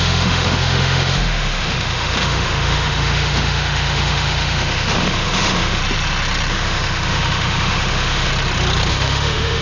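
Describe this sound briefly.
John Deere 5050D tractor's three-cylinder diesel engine working under heavy load as it pulls a loaded soil trolley up a dirt slope.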